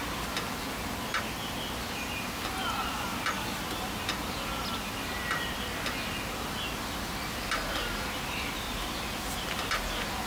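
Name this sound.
ticking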